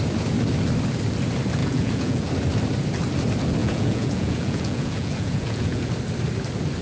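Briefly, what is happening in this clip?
Thunderstorm.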